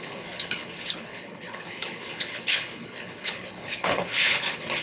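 Tableware clinking during a meal: utensils tapping a plate and a small ceramic bowl of atsara in scattered light clicks. One louder clack comes about four seconds in.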